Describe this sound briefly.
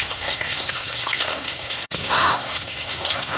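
Water from a small tiled garden waterfall splashing and trickling steadily.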